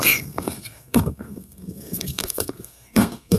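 A string of sharp, irregularly spaced knocks and clacks, about seven in four seconds with handling rustle between them, as a DVD disc is struck and handled in an attempt to break it.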